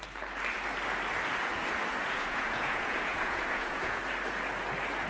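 Audience applauding steadily, a dense even clapping at the end of a keynote talk.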